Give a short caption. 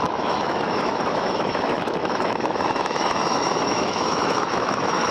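Erickson S-64 Air-Crane heavy-lift helicopter approaching, its twin turboshaft engines and rotors running.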